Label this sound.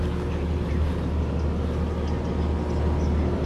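machine hum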